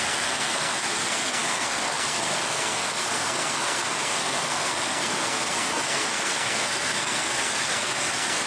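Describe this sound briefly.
Steady rushing water of a small waterfall and gorge stream.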